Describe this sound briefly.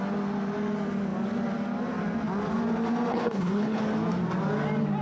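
A pack of four-cylinder speedway sedans racing on a dirt oval, several engines running at once, their pitch rising and falling as the drivers get on and off the throttle through the turns.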